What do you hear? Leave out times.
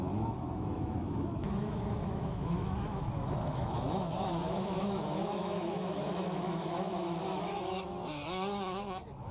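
Many off-road racing motorcycle engines revving and running together, their pitch rising and falling, with people's voices mixed in.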